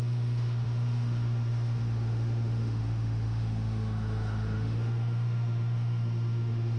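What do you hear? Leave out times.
Steady low drone of a vehicle's engine running.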